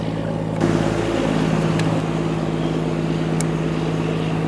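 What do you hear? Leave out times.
Steady low drone of a boat's diesel engine.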